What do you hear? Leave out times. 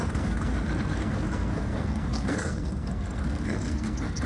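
Race cars' engines running hard around the oval, loud and continuous, the pitch rising and falling as the cars accelerate and pass.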